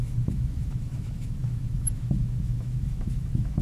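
Marker writing on a glass lightboard: short light taps and strokes of the tip, over a steady low hum.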